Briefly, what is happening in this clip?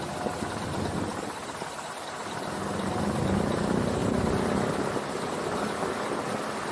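Idling vehicle engines and city traffic noise while the car waits in stopped traffic.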